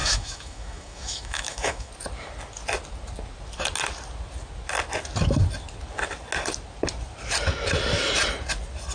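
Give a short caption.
Knife shaving wood.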